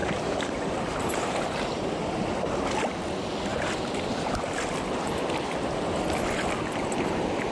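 Nagara River water rushing steadily past, with a few short clicks on top.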